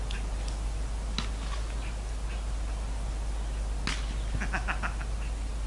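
Outdoor background with a low steady rumble, a faint sharp smack about a second in and a louder one a little past halfway, followed at once by a quick run of short high chirps.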